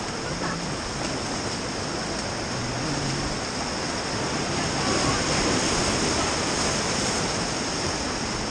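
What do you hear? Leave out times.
Rushing whitewater of a river rapid around an inflatable raft.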